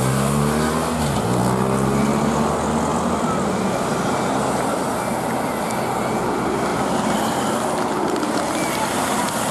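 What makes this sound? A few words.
siren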